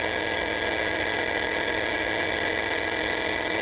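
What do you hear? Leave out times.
A 12-volt electric air compressor for an air horn running steadily, a constant motor hum with a whine, as it pumps up the horn's air tank.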